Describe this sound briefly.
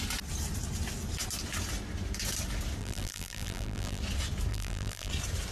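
Corn plants being handled while ears of sweet corn are picked by hand: leaves and husks rustling, with a series of sharp cracks as ears are snapped from the stalks.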